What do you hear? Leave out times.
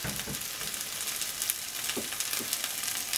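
Shredded cabbage and enoki mushrooms sizzling in hot oil in a non-stick frying pan.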